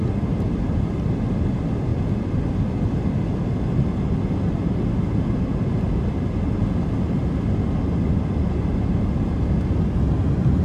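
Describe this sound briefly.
Steady road noise inside a moving car: tyres on wet pavement and the engine's low rumble, with no change in pace.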